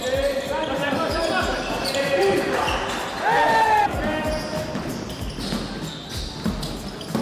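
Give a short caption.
Basketball game sounds in a large sports hall: the ball bouncing on the wooden court, with players calling out over the play.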